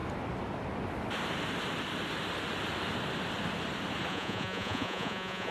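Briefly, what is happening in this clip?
Ocean surf breaking and washing in, with wind on the microphone.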